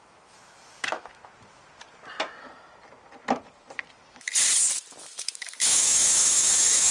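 Several sharp clicks and knocks of a drill and bit being handled, then a short burst of a power drill about halfway through. From about six seconds in the drill runs steadily, and its whine sharpens near the end.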